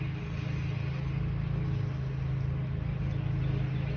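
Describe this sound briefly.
Steady low hum of a motor running in the background.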